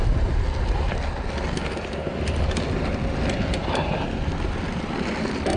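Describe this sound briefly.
Mountain bike riding fast down a grassy slope: knobby tyres tearing through the grass, with short rattling clicks from the bike and wind buffeting the microphone in surges.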